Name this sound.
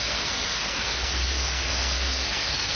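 tape hiss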